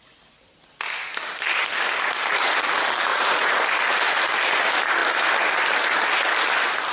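Audience applauding, starting suddenly about a second in after a brief hush and dying away near the end.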